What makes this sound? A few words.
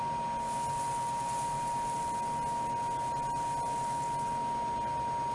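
tone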